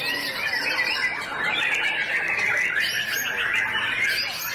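Many caged songbirds singing at once: a dense, continuous tangle of overlapping whistles, trills and chirps.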